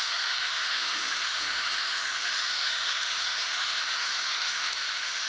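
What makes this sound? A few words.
rain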